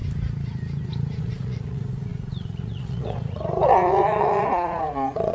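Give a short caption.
African lions snarling and growling while mating: a low steady rumble.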